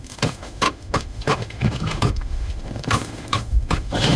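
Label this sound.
concrete block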